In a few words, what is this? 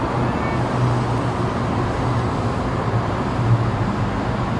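traffic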